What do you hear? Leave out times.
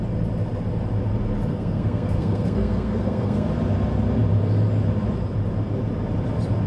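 Mercedes-Benz Citaro C2 Ü Hybrid city bus driving, a steady low drone from its drivetrain.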